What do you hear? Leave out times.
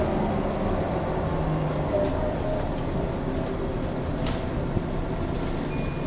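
Volvo Olympian double-decker bus in motion, heard from the upper deck: a steady rumble of engine and road noise with faint whining tones running through it, the strange differential noise the rider is recording.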